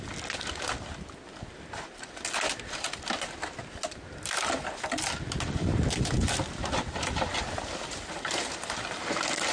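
Dry brush and twigs crackling and snapping, with a few sharp cracks, as an old wooden crate is worked loose and dragged out through the debris. A denser stretch of scraping and rustling comes near the end.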